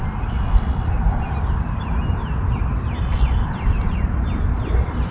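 Wind rumbling on the microphone, with a bird calling a quick run of short falling notes partway through.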